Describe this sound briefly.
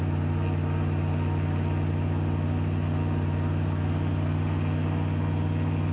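Searey amphibian's pusher engine and propeller heard from the cockpit while the plane is on the water.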